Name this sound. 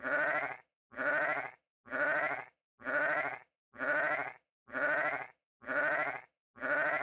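sheep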